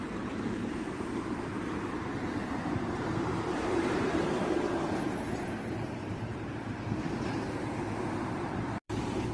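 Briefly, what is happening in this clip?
Steady road traffic on a main road, cars and heavy vehicles including a fire engine running without its siren.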